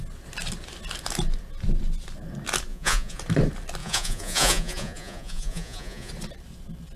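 A 2019 Panini Chronicles baseball card pack's foil wrapper being torn open and crinkled by gloved hands, a faint run of sharp crackles that thins out near the end.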